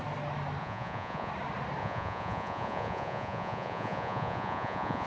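A steady low motor hum over a constant rushing noise, drifting slightly lower in pitch about halfway through.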